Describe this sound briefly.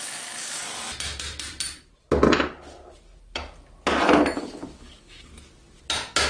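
Belt grinder running as the knife's wooden handle and steel are pressed against the belt: a steady grinding hiss for most of the time.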